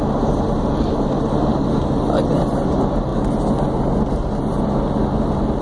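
Steady road noise of a moving car, tyres and engine running, heard from inside the car.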